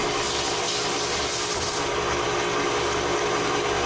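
KitchenAid stand mixer running steadily, its wire whip beating cheesecake batter of cream cheese and eggs in a glass bowl. Two short bursts of hiss come in the first two seconds.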